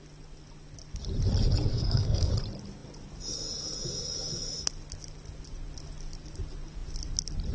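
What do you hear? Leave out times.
A scuba diver breathing through a regulator underwater.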